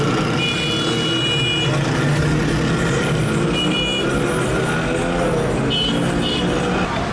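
Street traffic: vehicle engines running steadily, with short high beeps about three times.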